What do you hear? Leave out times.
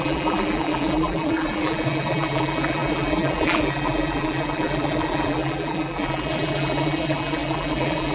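Steady mechanical hum inside a double-decker city bus crawling through traffic: the bus's engine and ventilation running, with several steady tones over a noisy drone.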